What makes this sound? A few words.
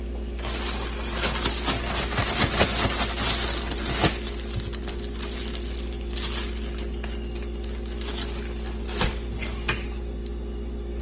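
plastic packaging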